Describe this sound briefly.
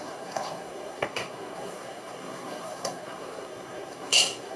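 Light clinks and knocks of kitchenware on a counter as a small food-chopper bowl is handled.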